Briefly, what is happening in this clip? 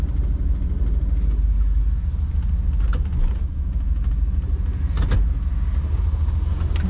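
Tow truck's engine running steadily, a constant low rumble.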